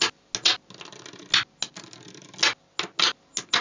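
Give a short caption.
Small metal magnetic balls clicking and snapping together as they are handled and pressed into place, with stretches of rattling and rubbing between the clicks.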